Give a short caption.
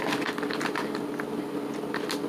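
Irregular small clicks and crinkles from handling a plastic snack pouch and pieces of dried beef biltong, over a faint steady hum.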